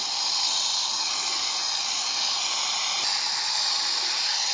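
Pistol-grip garden hose spray nozzle spraying water onto a deionizer's plastic head and distributor tube to rinse off old resin: a steady hiss that cuts in suddenly just after the start, its tone shifting slightly about three seconds in.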